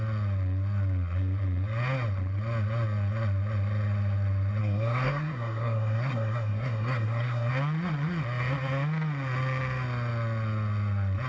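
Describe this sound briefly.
Yamaha YZ85's two-stroke single-cylinder engine running under load, revving up and dropping back again and again as the throttle is worked, heard from on board the bike.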